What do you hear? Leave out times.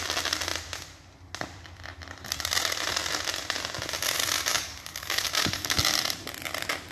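A long hanging string of firecrackers going off in a rapid, continuous crackle of bangs.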